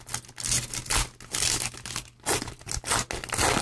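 A trading-card pack wrapper being torn open and crinkled by hand, in a string of short, irregular rustling bursts.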